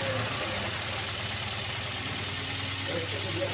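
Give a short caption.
Toyota Avanza four-cylinder petrol engine just after starting.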